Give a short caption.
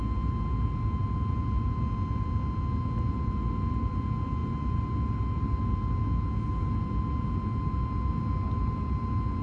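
Boeing 737 MAX 8's CFM LEAP-1B turbofan engines at climb power after takeoff, heard inside the cabin over the wing: a loud, steady rumble with a steady whine on top.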